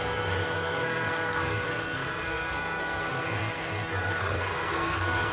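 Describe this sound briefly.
Robot vacuum cleaner running across a wooden floor: a steady motor whine of several fixed pitches over a low rumble.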